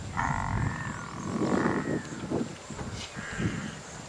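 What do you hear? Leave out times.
Asian elephants calling.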